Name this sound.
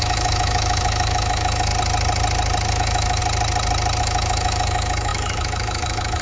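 car engine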